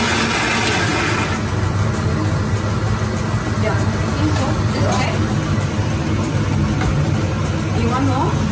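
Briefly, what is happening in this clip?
Electric mixer grinder with a steel jar blending sautéed mushrooms and cream into a puree.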